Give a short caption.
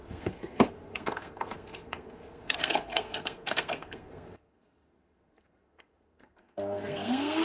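Sharp wooden and metal knocks and clicks as plywood jig parts are set down and fastened with bolts and nuts.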